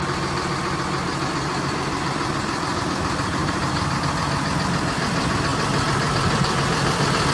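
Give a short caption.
John Deere 6930 tractor's six-cylinder diesel engine idling steadily.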